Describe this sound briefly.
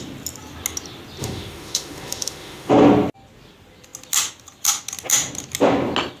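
Metal parts of a Chinese B2 spring air rifle being handled and fitted back together: scattered sharp clicks and clinks of steel on steel, with a few short, louder rubbing noises.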